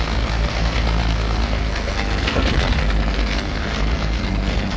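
Propeller aircraft engines droning steadily, heard through the hiss of a 1930s film soundtrack.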